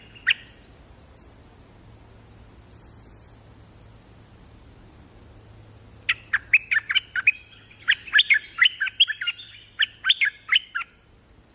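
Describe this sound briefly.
Bulbul calling: a few chirps.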